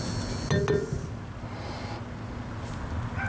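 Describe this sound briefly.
Metal oil filter cartridge being pulled out of its metal canister: a light scraping slide and three sharp metallic clinks.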